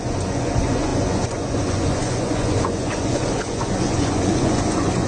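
A hand mixing chicken pieces in a thick yogurt marinade in a large steel pot, making wet squelching and sloshing, over a steady loud rushing noise.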